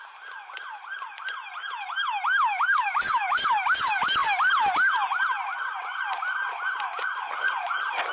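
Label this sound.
siren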